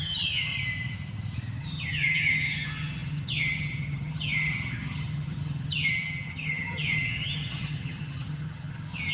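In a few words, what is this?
animal call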